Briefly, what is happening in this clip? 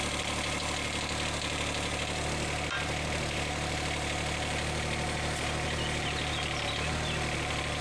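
Mini excavator's diesel engine running steadily.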